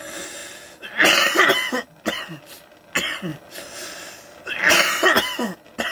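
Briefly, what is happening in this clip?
A man coughing hard in repeated fits after smoking cannabis wax concentrate.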